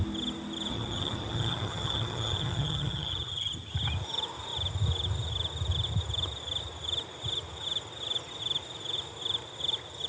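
Crickets chirping steadily at night, a high-pitched run of evenly spaced chirps, over a low rumble that swells and fades.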